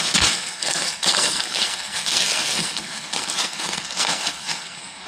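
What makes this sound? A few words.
wood chopping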